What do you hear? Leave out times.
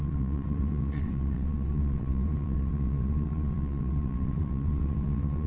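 Airbus A320 cabin noise on final approach, heard from a window seat over the wing: the steady rumble of the engines and the airflow.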